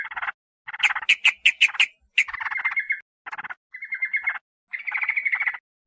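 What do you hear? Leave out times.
Yellow-vented bulbul (trucukan) calls from a bird-trapping lure recording.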